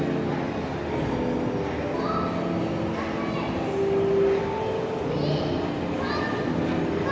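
Background voices and chatter of people and children in a large shopping mall hall.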